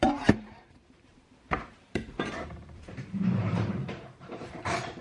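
A few sharp clicks and knocks, then a kitchen drawer being opened and rummaged through, as if searching for a tool.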